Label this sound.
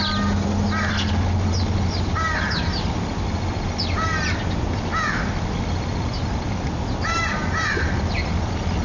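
crow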